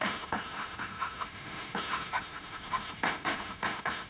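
Chalk writing on a blackboard: sharp taps of the chalk striking the board with scratchy strokes between them. A few taps near the start, then a quick run of taps toward the end.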